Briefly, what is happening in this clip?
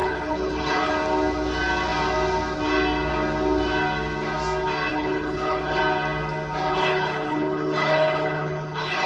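Church bells pealing: several bells struck again and again, their tones ringing on and overlapping in a steady, continuous peal.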